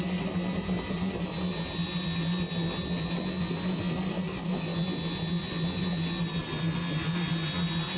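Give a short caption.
Quadcopter drone's propeller motors running steadily: a low hum with thin high whining tones that drift slightly in pitch.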